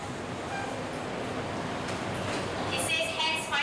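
Steady hiss of classroom background noise, with a brief faint squeak of a marker writing on a whiteboard early on.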